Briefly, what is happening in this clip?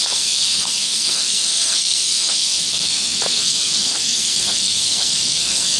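Dense chorus of summer cicadas: a loud, steady, high-pitched hiss. Faint regular footsteps on a dirt path sit underneath.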